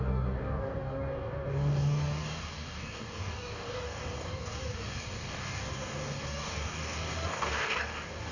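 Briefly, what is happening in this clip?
Racing truck's turbo-diesel engine running hard, heard from inside the cab, its note rising and falling.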